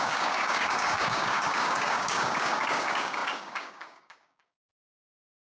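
Audience applause, dense clapping that fades away about four seconds in, followed by silence.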